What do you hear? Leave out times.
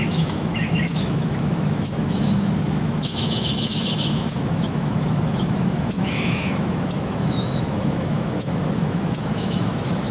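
Birds chirping.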